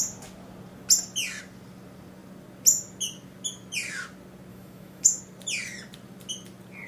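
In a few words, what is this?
bird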